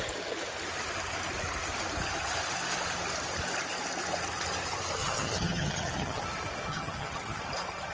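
Water rushing and splashing past the hull and rudder of a Hobie 16 catamaran under sail: a steady hiss, with a brief low buffet of wind on the microphone about five and a half seconds in.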